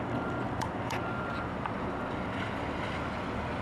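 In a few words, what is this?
ambient noise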